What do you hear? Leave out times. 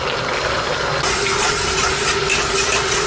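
Duck karahi cooking under a lid on a gas flame: a steady bubbling hiss.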